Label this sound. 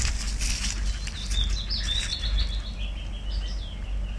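bird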